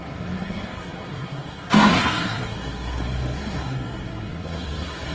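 Road traffic rumbling steadily, with a sudden loud noise about one and a half seconds in that fades over about a second.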